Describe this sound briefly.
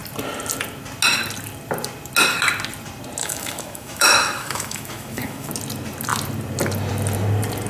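Metal spoon stirring chunks of chicken in a thick creamy yogurt marinade in a glass bowl, with soft wet squelching and a few sharp ringing clinks of the spoon against the glass.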